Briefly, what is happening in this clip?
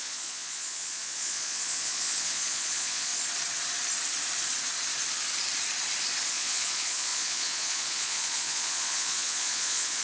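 Several Märklin H0 model trains running at once on metal M-track.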